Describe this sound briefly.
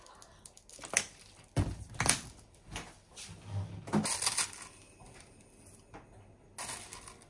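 A plastic bag crinkling and a metal spoon clicking and scraping against a ceramic bowl as minced raw tuna is spooned in, in short irregular bursts.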